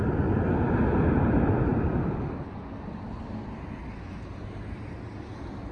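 Airbus A319 jet engines running loud at high thrust on the runway, with a whine over the rumble. About two and a half seconds in, the sound drops suddenly to a quieter, steady jet rumble from an Airbus A321 on final approach.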